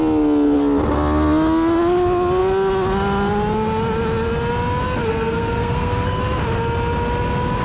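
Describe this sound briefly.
BMW M 1000 RR superbike's inline-four engine at racing speed, heard from on board.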